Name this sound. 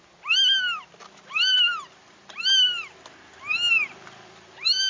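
kitten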